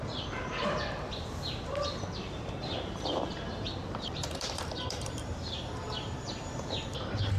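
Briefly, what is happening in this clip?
Birds chirping.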